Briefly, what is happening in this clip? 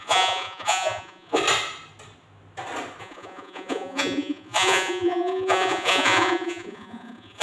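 Stainless steel pots and pans clanking and clattering as they are handled and stacked on a kitchen counter, in repeated irregular knocks.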